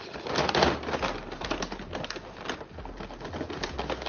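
Brown paper takeout bag rustling and crinkling as it is opened and handled, with the loudest crackling about half a second to a second in.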